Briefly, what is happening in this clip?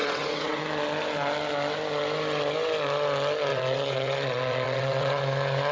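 Diesel 4x4 pickup truck engine working hard under full load as it pulls a weight-transfer sled.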